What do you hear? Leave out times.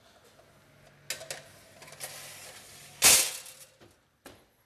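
An aluminium baking tray of empty glass jars being put into an oven, with jars clinking and a low hum.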